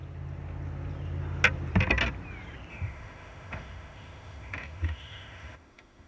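A bass boat's electric trolling motor hums low and steady, then stops about one and a half seconds in among a quick cluster of loud clicks and knocks. A few scattered knocks of gear being handled on the boat deck follow.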